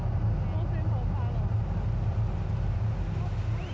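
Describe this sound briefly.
The Mirage volcano show's eruption effects: a loud, deep rumble continues throughout.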